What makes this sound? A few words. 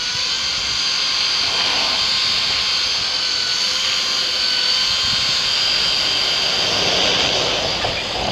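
RC helicopter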